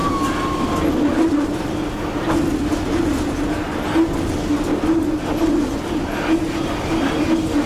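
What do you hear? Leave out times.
Cab noise of an EP1 electric locomotive running at speed: a steady hum over rumbling wheel-on-rail noise with faint clicks.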